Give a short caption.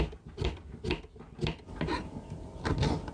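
Kitchen knife chopping on a wooden cutting board.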